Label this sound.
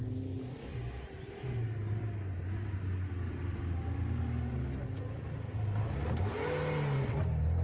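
car engine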